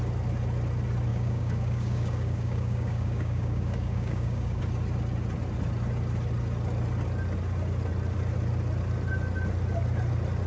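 Small amusement-park ride train running along its track, its engine giving a steady low hum.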